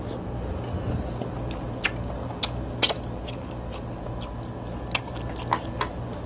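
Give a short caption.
King crab legs being cracked, picked and snipped with scissors: scattered sharp clicks and cracks of shell, with some wet squishing of meat, over a steady low hum.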